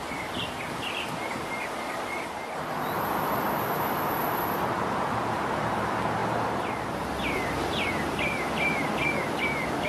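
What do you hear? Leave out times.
Birds chirping over a steady outdoor hiss.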